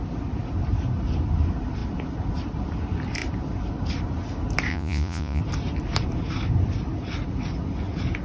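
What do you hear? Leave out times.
Soft clicking and rustling of a plastic facial massage roller being rolled over a cat's head and fur.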